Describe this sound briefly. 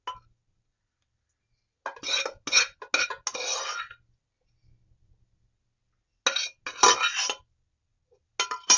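A spoon scraping and clinking against the inside of a pressure cooker in four bursts as cooked vegetables are scooped out.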